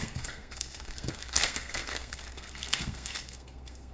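Plastic packaging crinkling in irregular crackles as trading cards are handled, dying away near the end.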